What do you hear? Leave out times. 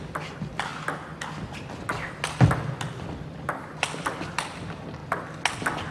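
Table tennis rally.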